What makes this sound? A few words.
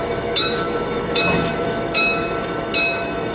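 locomotive bell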